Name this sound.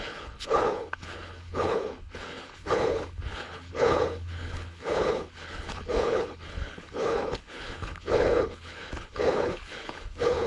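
breathing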